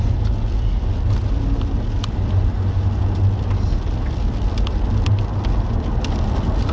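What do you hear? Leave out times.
Rain hitting the windshield and roof of a moving car, heard from inside the cabin as a steady spray of fine ticks over a constant low road rumble.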